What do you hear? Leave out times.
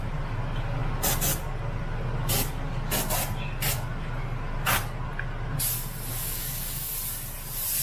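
Omni 3000 airbrush spraying paint.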